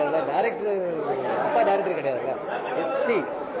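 Speech only: people talking, with chatter of other voices in the room.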